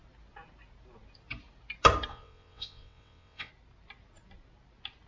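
A spatula scraping passata out of a bowl into a food processor's stainless mixing bowl: scattered light clicks and taps, with one louder knock about two seconds in.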